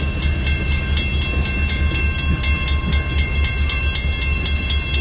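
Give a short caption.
Caltrain commuter train rolling past a grade crossing, its wheels rumbling and clattering steadily over the rails while the crossing's warning bell rings.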